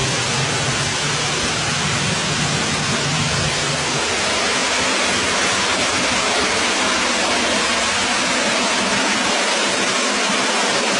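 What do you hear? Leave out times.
A steady, even hiss.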